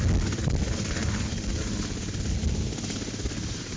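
Sikorsky VH-3D Sea King helicopter lifting off, its rotor chop and turbine noise in a heavy steady rumble that eases a little near the end as it climbs away.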